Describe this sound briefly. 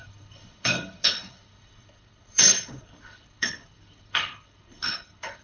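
Chopsticks and eating utensils clinking against glass bowls during a meal: about ten sharp, irregular clinks with a short ring.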